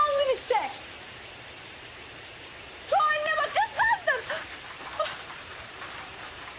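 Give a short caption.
Water spraying from a broken wall pipe in a steady hiss.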